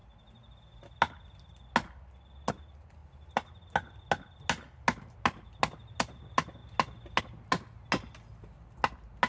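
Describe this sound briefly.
Small carving axe chopping a Banksia wood spoon blank on a chopping stump.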